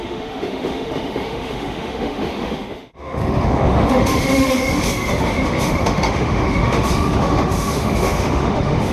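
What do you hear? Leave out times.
Indian suburban EMU electric train starting to pull out with a moderate rumble.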